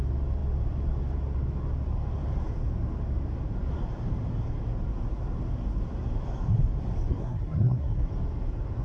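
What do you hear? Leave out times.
Steady road and engine rumble inside a moving car's cabin.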